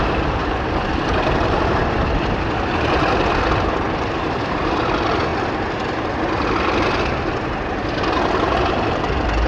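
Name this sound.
diesel locomotive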